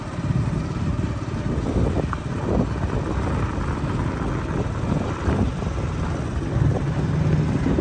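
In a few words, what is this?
motorcycle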